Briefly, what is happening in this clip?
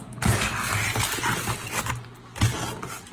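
Cardboard shipping box and a shrink-wrapped, paper-sleeved Bible being handled and set down on a wooden table: about four knocks and thumps with scraping and rustling between them.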